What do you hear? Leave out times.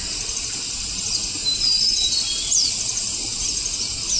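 Hume's white-eye calling: a loose series of short, thin, high "tsee" notes that slide sharply downward, irregularly spaced, with a few shorter flat notes among them, over a steady high-pitched hiss.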